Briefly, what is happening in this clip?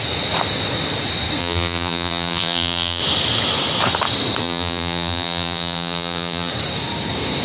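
Night insect chorus, crickets trilling steadily at several high pitches, with a few faint clicks.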